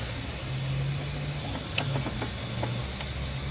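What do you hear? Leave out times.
Light metallic clicks and taps of a box-end wrench and screwdriver working the valve-lash adjuster locknut on a 1996 Honda Civic's rocker arm.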